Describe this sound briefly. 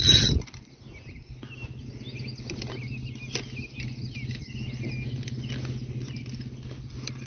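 Fishing reel being cranked on a retrieve.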